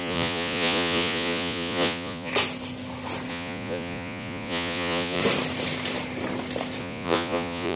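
Plastic goodie bags and foil snack packets crinkling and rustling as they are handled and packed, with scattered sharp crackles.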